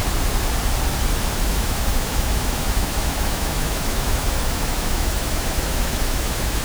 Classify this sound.
Soundscapes > Nature